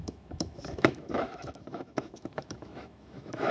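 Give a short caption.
Plastic segments of a Rubik's snake clicking and scraping as they are twisted by hand, in irregular bunches of clicks separated by quieter stretches.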